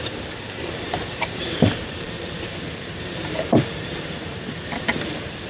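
A handful of short knocks and light rustles from dead wooden branches being handled and fitted together. One thump a little past halfway is much louder than the rest.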